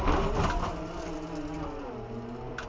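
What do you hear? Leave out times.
Series 3 Land Rover engine running under changing load.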